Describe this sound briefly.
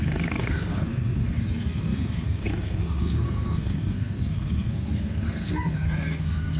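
Roosters crowing several times.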